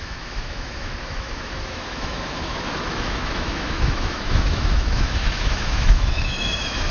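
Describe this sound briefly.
A bus passing close on a wet road.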